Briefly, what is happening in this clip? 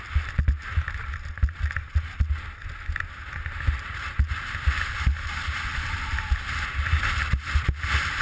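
Steady rush of wind and riding noise on a helmet-mounted camera during a fast mountain-bike descent over a rocky trail, with frequent sharp knocks and rattles from the bike and helmet jolting over stones.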